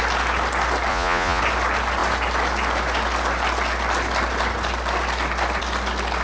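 An audience applauding steadily, heard faintly, with a low steady hum underneath.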